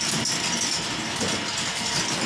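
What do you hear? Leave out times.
Large K'nex ball machine running: many plastic balls clicking and rattling along K'nex tracks and lifts in a continuous clatter, over the steady hum of the lift motors.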